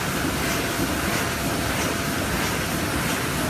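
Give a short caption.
Automatic die-cutting and creasing machine running in production, its gripper bars and platen cycling with a steady, rhythmic mechanical clatter over a continuous machine noise.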